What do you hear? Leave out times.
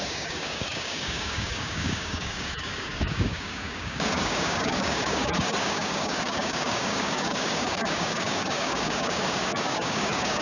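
Swollen brown floodwater rushing and churning through a flooded creek bed, a steady loud rush from the torrential rain.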